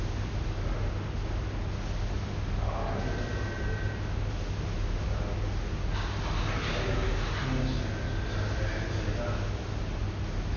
Sachsenhausen-Nord, Frankfurt am Main, Deutschland - Frankfurt, museum office
At the office of the museum. The silence of the working space with door sounds, distant phone signals, foot steps and conversations.
soundmap d - social ambiences and topographic field recordings